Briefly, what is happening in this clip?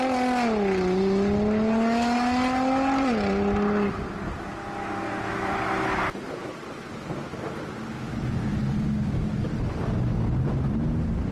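Modified cars accelerating away one after another, engines revving up and dropping back as they change gear.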